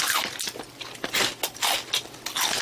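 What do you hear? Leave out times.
Crinkling of a foil-lined snack pouch and its inner packets being handled, mixed with the crunching of Calbee Jagabee potato sticks being bitten and chewed.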